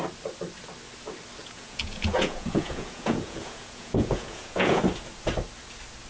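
Quick-action bar clamps being fitted and squeezed tight on a wooden fence strip on a table-saw top: irregular clicks from the clamp triggers and knocks of clamp and wood against the metal table, the loudest about four seconds in.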